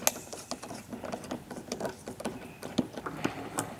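Screwdriver loosening the screw of a hose clamp on a corrugated hose: faint, irregular clicks and ticks.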